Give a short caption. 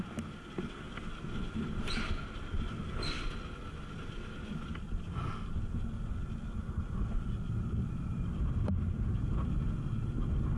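Motorized bicycle's small engine running while riding, under heavy low wind rumble.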